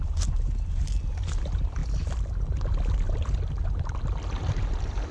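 Paddle tires of a Losi Super Rock Rey RC truck churning through pond water with uneven splashing over a steady low wind rumble on the microphone. The splashing grows into a louder spray near the end.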